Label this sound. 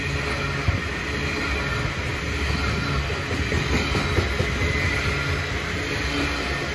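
freight train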